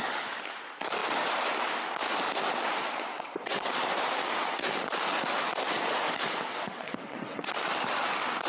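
Firestorm 134-shot single-ignition firework cake firing: about a dozen sharp reports over nine seconds, with a dense crackling hiss between them.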